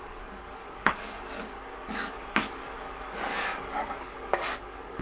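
Kitchen knife blade scraping across a wooden cutting board, gathering chopped garlic, in a few short scrapes with sharp clicks of the blade on the board in between.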